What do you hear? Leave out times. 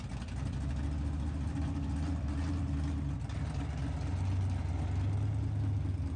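Big-block Chevy V8 of a lifted mud truck running loudly near idle, its pitch rising and falling a few times with light throttle, and a few scattered clicks.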